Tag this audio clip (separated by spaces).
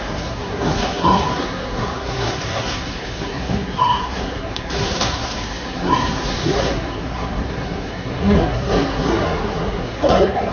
voice speech